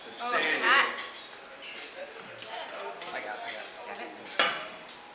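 A person's voice with no clear words, with a sudden loud knock just after the start and another about four and a half seconds in.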